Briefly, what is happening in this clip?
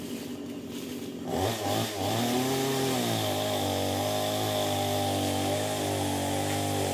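Chainsaw running steadily.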